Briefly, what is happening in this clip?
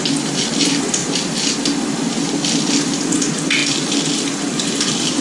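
Dovo Best Quality 6/8 straight razor scraping through lathered stubble on the cheek: a quiet, irregular crackle of short scratchy strokes, over a steady low hum.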